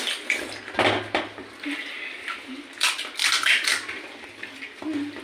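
Crisp gupchup (pani puri) shells cracking as fingers break them open, and crunching as they are eaten, with light clinks against steel plates. The loudest crunches come about half a second in and about three and a half seconds in.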